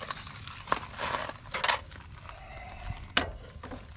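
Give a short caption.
Scattered light clicks, taps and short scrapes of small metal hardware being handled and fitted against a diamond-plate metal panel, over a steady low rumble.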